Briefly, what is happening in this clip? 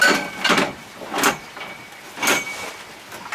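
Metal tools and parts clanking and clicking in an old tractor's steel toolbox as it is rummaged through.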